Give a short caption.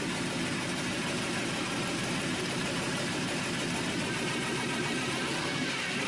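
Ice-cold 350 V8, fed by a tunnel ram with two Holley 450 four-barrel carburetors, cold-started after several days unused.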